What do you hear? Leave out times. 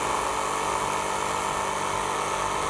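Makita JR002G 40V cordless reciprocating saw cutting through a 90 mm square timber, its blade stroking in straight (non-orbital) mode.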